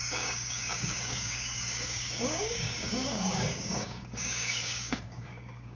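Breaths blown by mouth into a clear latex confetti balloon, inflating it, with a short wavering squeak near the middle and a small click shortly before the end.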